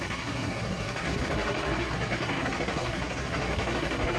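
A steady engine running, with a fast, fine pulsing.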